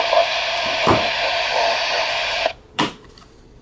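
Icom IC-A20 airband radio's speaker hissing with AM static and faint garbled sound on an open channel, cut off abruptly about two-thirds of the way through as the squelch closes. A single knock follows as the plastic battery case is handled.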